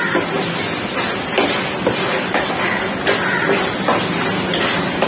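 A spatula stirring chicken pieces through thick masala in a steel pan, with scattered clicks and scrapes of the spatula against the pan over a steady sizzling hiss.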